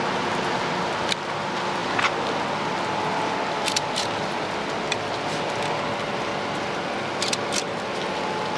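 Steady rain hiss with a few scattered sharp raindrop ticks, over a steady hum with faint held tones from the passing car carrier's machinery.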